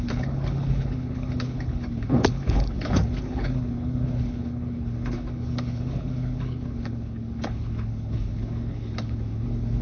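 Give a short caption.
Toyota Land Cruiser 100's V8 engine heard from inside the cabin, pulling steadily as it crawls up a rutted dirt track.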